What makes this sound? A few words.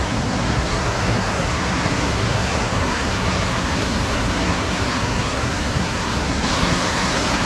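waterfall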